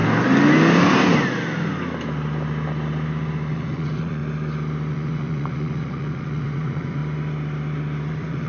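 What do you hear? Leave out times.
Diesel engine of a Tatra logging truck with a full load of logs, pulling through mud. The revs rise and fall briefly.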